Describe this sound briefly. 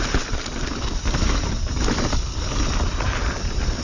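Mountain bike riding over a rough forest trail: a steady low rumble of tyres and wind on the microphone, with frequent small knocks and rattles from the bike over bumps.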